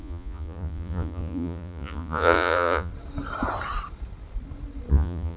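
Close-up eating sounds of soft ice cream: wet mouth sounds and a metal spoon scraping a small ice cream cup, with two short breathy bursts about two and a half and three and a half seconds in.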